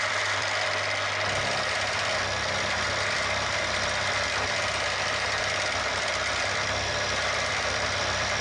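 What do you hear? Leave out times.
Milling machine with an end mill cutting a clamping flat along a round bar held in a vise: a steady cutting noise over the hum of the spindle motor.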